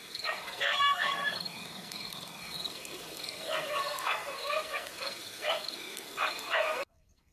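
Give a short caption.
Crickets chirping in a steady pulsing rhythm, with several louder short bursts of sound over them.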